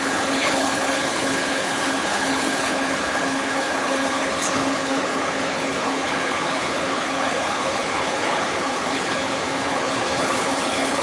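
Index MS42C CNC multi-spindle lathe running: a steady mechanical whir with a few held tones over an even wash of noise.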